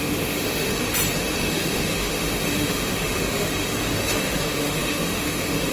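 A high-pressure gas burner running on high flame under a large aluminium cooking pot: a steady rushing noise, with a faint click about a second in and another near four seconds.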